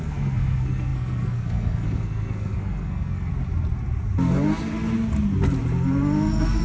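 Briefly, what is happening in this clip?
Infiniti G37's 3.7-litre VQ V6 engine, heard from inside the cabin. The revs fall and settle while the car rolls along.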